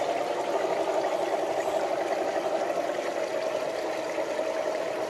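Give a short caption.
Electric motors and gearboxes of Traxxas TRX-4 scale crawler trucks whining at low speed as they crawl over rock, the pitch shifting with the throttle, over a trickling shallow stream. A few short sharp ticks.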